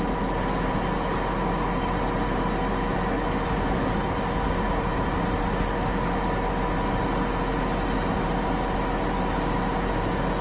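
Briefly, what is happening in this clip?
Antique Axelson engine lathe running loud and steady at 850 rpm with a steady whine, its spindle turning a steel workpiece while the tool takes a light finishing cut under power feed.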